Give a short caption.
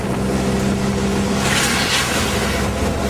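Car engine heard from inside the cabin while driving, its pitch climbing as it accelerates and falling back at gear changes.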